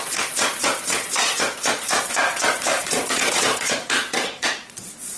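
A deck of tarot cards being shuffled by hand, the cards clicking against each other in a quick, even rhythm of about five a second that stops near the end.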